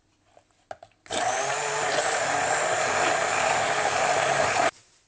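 Immersion hand blender whirring in a plastic beaker, blending a yellow huancaína sauce with chunks of fresh cheese. It starts about one and a half seconds in, runs steadily for about three and a half seconds, then cuts off suddenly.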